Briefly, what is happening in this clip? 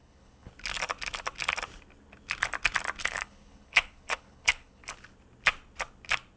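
Modded Keychron K4 mechanical keyboard with lubed NK_Sherbet clicky switches and Domikey SA doubleshot ABS keycaps being typed on.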